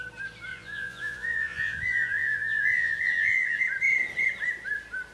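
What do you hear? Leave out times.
A bird calling: a long run of short, clear whistled notes that climb steadily in pitch and grow louder.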